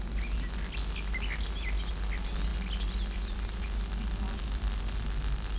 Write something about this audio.
Soundscapes > Urban
Ligne Haute Tension 3 avion
Electric noise & hum of an overhead power line in the countryside; birds in the background. A plane passing. Le bourdonnement et le grésillement d'une ligne à haute tension, dans la campagne bourguignonne. Des oiseaux chantent dans le fond.